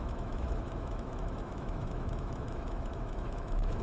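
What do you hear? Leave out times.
Steady road noise of a car being driven, heard from inside the cabin: a continuous low rumble of engine and tyres on the road.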